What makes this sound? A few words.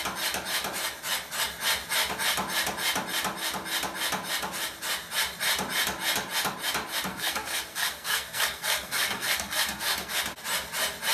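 power hammer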